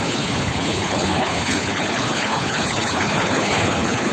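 Steady, loud rushing roar of a multi-storey apartment building collapsing during an earthquake, with people shouting faintly.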